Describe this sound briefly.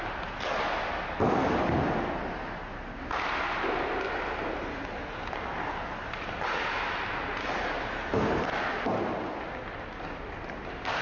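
Indoor ice hockey rink: a steady scraping hiss of skates on the ice, broken by occasional thuds of pucks, sticks or players against the boards, with voices echoing in the arena.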